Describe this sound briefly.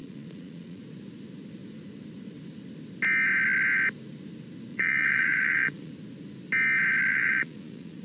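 Emergency Alert System broadcast.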